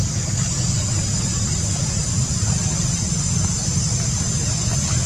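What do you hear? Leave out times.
Steady high-pitched insect buzz over a constant low rumble.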